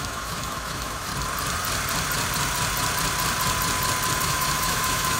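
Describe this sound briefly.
Lionel BR-50 O-scale model steam locomotive running in place, its motor and running gear making a whine with a rushing hiss.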